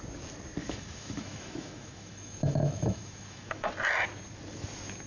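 Soft handling sounds on a kitchen counter over quiet room tone: a few low knocks about halfway through, then a click and a short scrape a moment later.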